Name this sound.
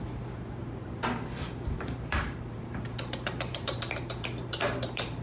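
floor tapping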